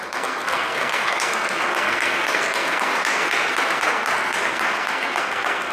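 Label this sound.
audience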